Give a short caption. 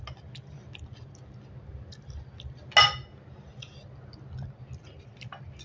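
Close-miked eating sounds: chewing and small wet mouth and finger clicks while rice is eaten by hand.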